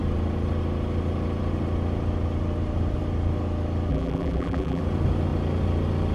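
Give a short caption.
Motorcycle engine heard from on board while riding, breathing through a stock muffler fitted with an Akrapovic header. It is a steady low drone at a fairly even pitch, with only slight changes in engine speed.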